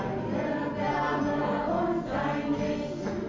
Hasenheide, Kreuzberg, Berlin - kindergarden celebration
late St.Martin celebration in a multi-cultural kindergarden in Berlin Kreuzberg.
Berlin, Germany, 30 November 2012